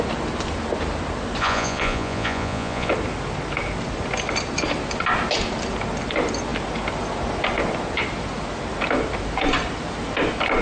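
Keys working the lock of a wrought-iron gate: sparse, irregular light metallic clicks and clinks over a quiet background.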